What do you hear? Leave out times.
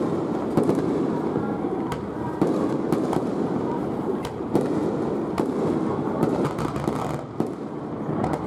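A dense volley of aerial firework shells bursting: overlapping booms run together into a continuous rumble, with many sharp cracks throughout.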